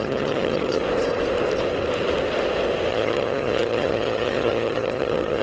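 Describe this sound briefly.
Steady rush of air over the onboard camera of a Radian Pro electric glider in flight. The motor is stopped and the plane is gliding.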